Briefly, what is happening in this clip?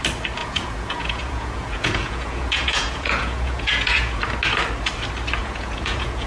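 Irregular small clicks and taps of fingers working inside an opened ThinkPad T430's plastic chassis, pressing cables into their routing and handling small parts.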